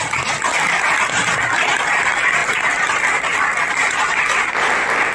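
Audience applauding: loud, dense clapping that starts all at once.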